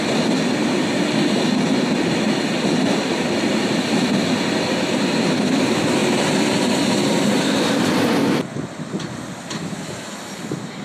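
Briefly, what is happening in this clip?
Double-deck TGV train running past close below at speed.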